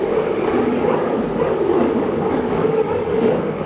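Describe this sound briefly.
London Underground Jubilee line 1996 Stock train pulling away, heard from inside the carriage.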